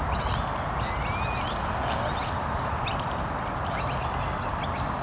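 Small birds chirping in short, high notes several times a second, over a steady low rumble of outdoor air.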